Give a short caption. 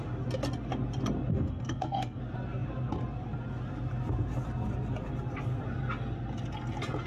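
Clear plastic cups set down on a stone counter and ice cubes scooped into them.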